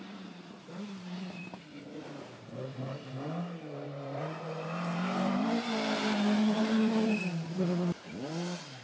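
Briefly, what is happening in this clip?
Mk2 Ford Escort rally cars passing one after another at speed on a gravel stage, their engines revved hard, the pitch climbing and dropping as the drivers accelerate and lift.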